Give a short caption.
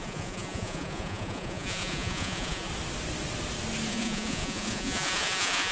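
Foundry pouring machine and molding line running.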